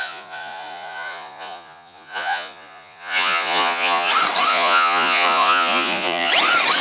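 Traxxas Slash 4x4 RC truck's brushless motor (Castle Mamba Max Pro on a 3S LiPo) whining as it is driven hard on loose dirt, the whine rising and falling with the throttle over the hiss of spraying dirt. A brief steady whine comes first; the loud run starts about three seconds in and stops just before the end.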